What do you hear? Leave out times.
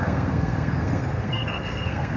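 Steady low rumble of the Speed Runner 3 high-speed ferry's engines, heard from on deck, with voices in the background.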